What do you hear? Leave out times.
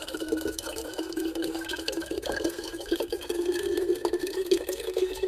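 Water pouring into a container, its ringing pitch rising steadily as the container fills.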